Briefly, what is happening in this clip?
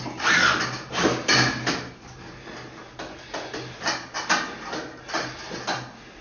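Metal frame and end bar of a camp stretcher being handled and fitted to tension the canvas bed: a run of uneven clicks, knocks and rattles with scraping between them.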